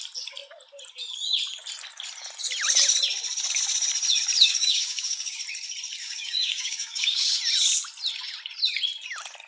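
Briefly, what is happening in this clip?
Small garden birds chirping and twittering in many short, quick calls, over water trickling from a small fountain in the feeder tray.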